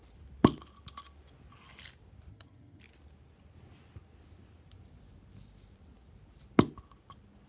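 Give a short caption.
Hands handling and opening small plastic containers, a candy tube and bean-shaped plastic cases.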